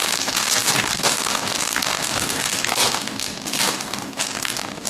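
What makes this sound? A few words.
snack wrapper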